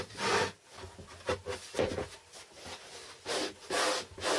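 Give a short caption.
Homemade plywood table-saw angle-cutting jig being handled: wooden parts rubbing, sliding and knocking together in short irregular strokes as its hinged angle arm is adjusted.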